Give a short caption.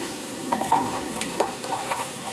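Onion-tomato masala frying in oil in a pan, sizzling steadily while it is stirred, with a few sharp clinks of a metal spoon against a steel bowl and the pan as a little water is added.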